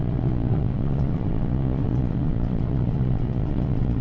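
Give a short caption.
Kubota 7060 tractor's diesel engine running steadily, heard from inside the cab, with a few sharp clicks.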